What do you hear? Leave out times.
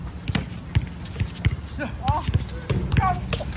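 A basketball bouncing on an outdoor hard court, with frequent sharp impacts throughout, mixed with the short shouts and calls of players during a pickup game.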